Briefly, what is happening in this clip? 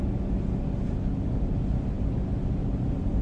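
2019 Ram 2500's 6.7-litre Cummins inline-six turbodiesel running steadily on a steep downhill grade with the exhaust brake holding the truck back.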